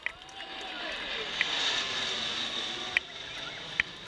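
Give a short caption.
Formation of military jets flying past overhead.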